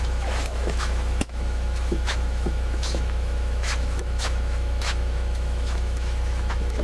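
Camcorder handling noise as the camera is carried across a wooden deck: a string of short, irregularly spaced rustles and light knocks over a steady low hum from the camcorder.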